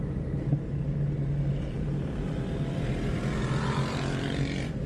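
Engine and road noise inside a moving Toyota car, a steady low drone. From about three seconds in a louder rushing noise builds up and stops abruptly near the end.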